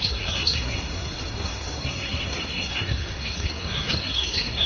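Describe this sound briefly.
Songbirds singing in woodland.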